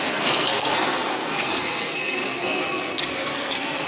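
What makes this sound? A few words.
badminton rally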